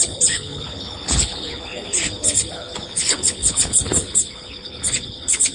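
Small birds chirping: short, very high-pitched chirps repeated irregularly, at times several a second, over a steady high-pitched insect drone. Two soft knocks sound about a second in and about three and a half seconds in.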